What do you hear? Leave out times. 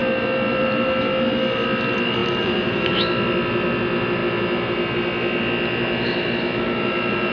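Steady mechanical hum made of several held tones over a low hiss.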